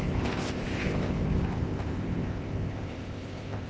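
The blast wave of the Beirut explosion buffeting a phone's microphone: a loud, steady rushing roar of wind noise and low rumble, easing slightly toward the end.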